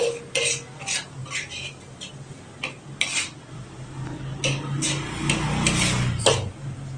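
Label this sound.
spatula and wok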